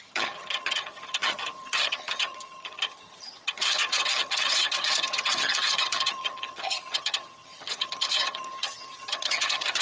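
Footsteps clattering and rattling on a playground's slatted metal bridge deck: scattered knocks at first, then two dense stretches of clatter, the first about three seconds in and the second about a second and a half before the end.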